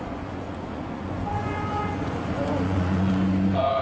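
City street traffic with a vehicle horn sounding briefly about one and a half seconds in, followed by a deeper steady tone from a passing vehicle for about a second near the end.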